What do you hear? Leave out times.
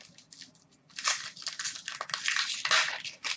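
Foil wrapper of a 2015-16 Upper Deck Ice hockey card pack crinkling as it is torn open: a few faint crackles.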